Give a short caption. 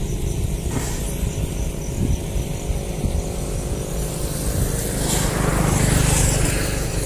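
Outdoor rural ambience.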